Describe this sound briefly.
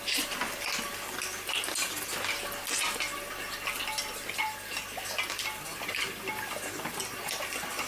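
Scattered light clicks and taps of plates and food being handled at a table during a meal, irregular and spread throughout.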